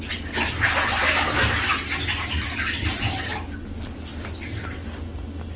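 Water running for about three seconds, then stopping, over a low steady hum.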